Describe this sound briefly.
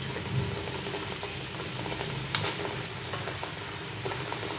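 Grated coconut and jaggery syrup bubbling and sizzling in a pan as the filling cooks down, with small pops and a low steady hum underneath.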